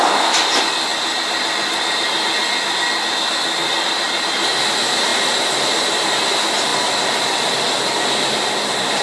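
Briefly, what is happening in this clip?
Commuter train running, heard from inside the carriage: a steady rumble of wheels on rail with a thin, steady high whine.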